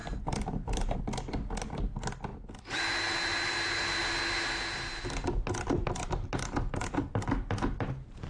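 Cordless drill spinning at a steady speed as it bores a mounting hole through the skid plate into the bumper's underside. It runs briefly at the start and again for about two and a half seconds from two and a half seconds in. Between and after the runs come irregular clicks and rattles of handling tools and parts.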